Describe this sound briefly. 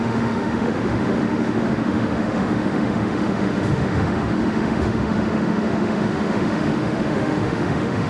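A diesel-electric locomotive's engine runs steadily as it hauls a train of passenger coaches away, a constant drone with a steady low hum.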